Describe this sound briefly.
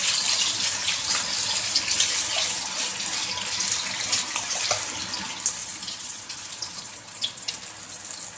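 Strips of canned luncheon meat frying in hot oil in a wok, sizzling with many small crackles.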